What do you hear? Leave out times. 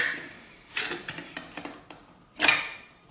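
Metal clinks and knocks as the cut tin-can lid is levered up with a Leatherman can opener.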